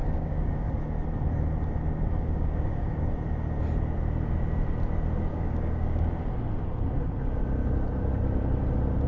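Motorcycle engine running at a steady cruising speed, with road and wind noise, while riding over a rough, uneven concrete road surface.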